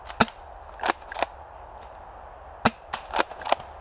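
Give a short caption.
Airsoft guns firing: a string of about eight sharp snapping shots, irregularly spaced, the last few coming in quick succession.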